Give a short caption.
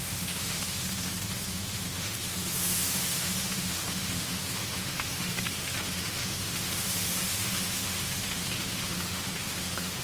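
King shrimp frying in hot oil: a steady sizzle with dense fine crackling.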